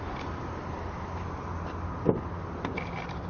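A steady low hum with outdoor background noise, and a short knock about three-quarters of the way through as an SUV's rear side door is unlatched and swung open.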